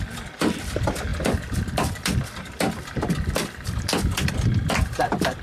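Hand claps in a rough, uneven beat, about two a second.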